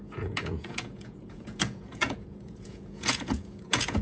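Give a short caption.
Hand tools working a suspension link nut: a ratchet clicking in quick runs and steel wrenches clinking against the fitting.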